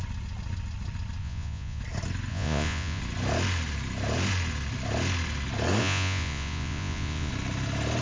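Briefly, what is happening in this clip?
Classic Mini's freshly built 1330 A-series four-cylinder engine running.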